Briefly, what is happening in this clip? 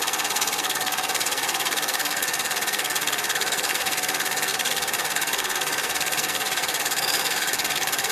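Super 8 film projector running, a steady mechanical whir with a constant hum-like tone.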